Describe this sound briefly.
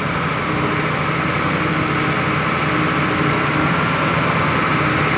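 New Holland T7.245 tractor's six-cylinder diesel engine running steadily under load while pulling a reversible plough through the soil.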